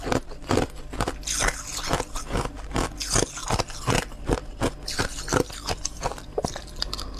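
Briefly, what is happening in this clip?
Thin, clear ice being bitten and chewed, a dense unbroken run of sharp crunches and crackles.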